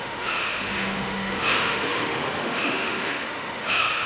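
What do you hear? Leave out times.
Truck engine running low and steady.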